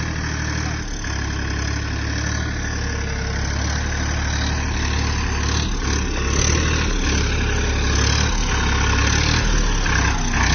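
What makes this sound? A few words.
tractor engine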